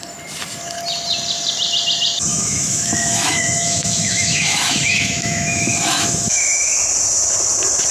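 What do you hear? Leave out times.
Outdoor woodland ambience. A steady high-pitched hiss or buzz builds in early, grows louder.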